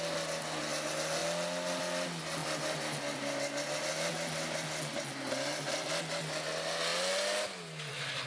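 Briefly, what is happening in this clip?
Turbocharged tractor engine revving hard.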